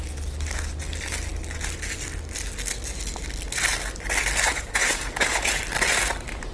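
Small clear plastic wrapping crinkling as a ring is unwrapped by hand, faint at first and louder in bursts through the middle. A light click near the end.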